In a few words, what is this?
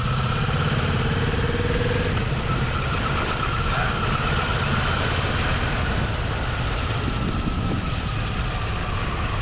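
motorcycle engine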